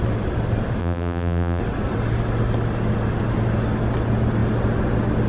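A car engine idling, heard as a steady low hum over a constant rumble.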